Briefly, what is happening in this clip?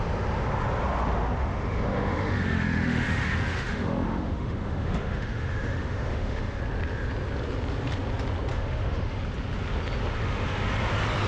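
Road traffic passing close by on a two-lane road: cars and vans going by one after another.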